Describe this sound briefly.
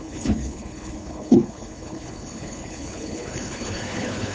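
Mazak Integrex 200-SY CNC mill-turn centre running a machining cycle: a steady spindle and axis whine.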